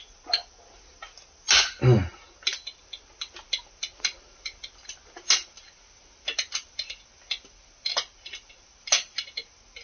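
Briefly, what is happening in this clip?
Scattered small clicks and metallic taps of hand tools and fasteners as the muffler is taken off an Echo CS-4310SX chainsaw.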